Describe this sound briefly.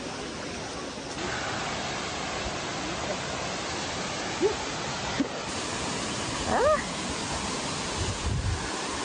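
Mountain stream rushing over rocks in small cascades, a steady loud rush of water.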